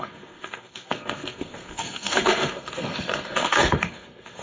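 Packaging being torn open and handled: a plastic postal mailer and the box inside it rustling, crinkling and clicking. Two louder tearing bursts come about two and three and a half seconds in.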